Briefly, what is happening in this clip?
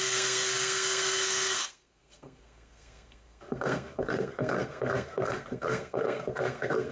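Workshop sounds in quick succession.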